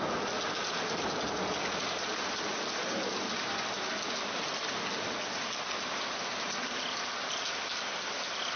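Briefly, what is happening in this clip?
Steady heavy rain falling on a city street and pavement.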